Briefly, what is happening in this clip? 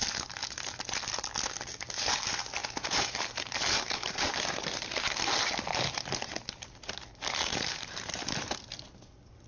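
Wrapper of a pack of hockey trading cards being torn open and crumpled by hand. A few handling clicks come first.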